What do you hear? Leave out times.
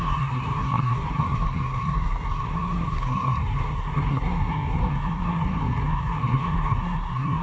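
Magni M-22 Voyager gyroplane's engine and pusher propeller running at takeoff and climb power, heard from the open cockpit as a loud, steady drone.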